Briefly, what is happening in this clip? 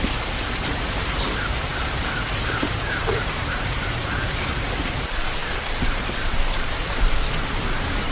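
Wooden stakes being pounded into the ground with a thick bamboo tube: runs of sharp knocks, with quieter stretches between the runs.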